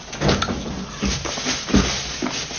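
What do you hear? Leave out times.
Close-miked eating sounds of raw sea anemone in chili soy sauce: a soft hiss.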